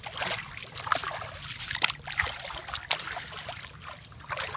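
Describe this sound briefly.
Shallow muddy water splashing and sloshing as hands grope through it and a person wades.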